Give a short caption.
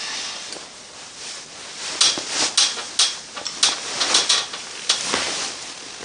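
A person lets out a long sigh or groan that falls in pitch.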